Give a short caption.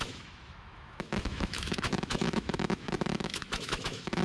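Fireworks finale fired from racks at close range: a couple of separate launches.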